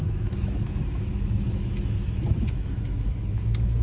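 Pickup truck's engine and drivetrain rumbling steadily at low speed over a rough, muddy trail, heard from inside the cab, with a few faint knocks; the rumble builds slightly near the end.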